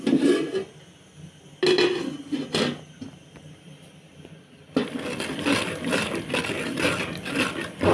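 A metal cooking pot and an enamel plate used as its lid clatter and knock three times. About halfway through, a steady sizzle of vegetables cooking in the pot starts abruptly, with scraping strokes of stirring.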